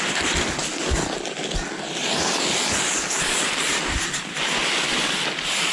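Nylon tent fabric rustling and swishing as tent poles are pushed through a new tent during pitching, with a few short low thumps.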